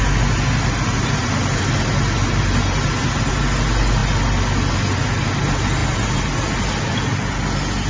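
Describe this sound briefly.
Shoe chiller machine running: a steady rushing noise over a low, even hum.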